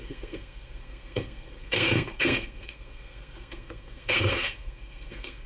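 Cordless drill unscrewing the screws of an electric motor's wiring cover plate, running in short whirring bursts: a few brief ones around one and a half seconds in, and a longer one about four seconds in.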